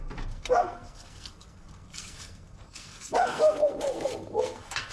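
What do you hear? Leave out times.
A dog barking in several bouts, with a few knocks in between.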